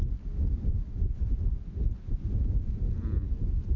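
Wind buffeting the microphone: a loud, uneven low rumble, with a brief faint voice about three seconds in.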